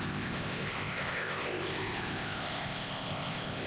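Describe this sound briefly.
Boeing 737 jet engines heard from afar as the airliner lines up and starts its takeoff roll on a wet runway: a steady rushing engine noise with no sudden events.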